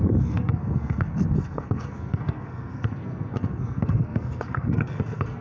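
Basketball dribbled on asphalt: sharp, short bounces at about two to three a second.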